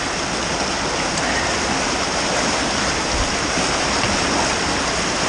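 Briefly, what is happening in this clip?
Kern River rapids rushing steadily over boulders.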